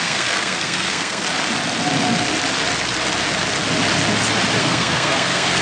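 Heavy rain pouring onto flooded pavement and parked cars, a steady hiss of rain on standing water. A low rumble joins it about two seconds in.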